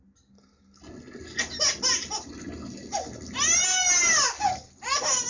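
Water splashing and pouring into a bubble bath, with a toddler's two long, high-pitched laughing squeals that rise and fall, about three and a half and five seconds in.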